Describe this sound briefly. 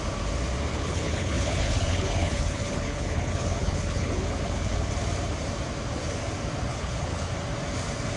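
Fire engine's engine and pump running steadily while feeding a hose line: a continuous low hum with a faint held tone over it.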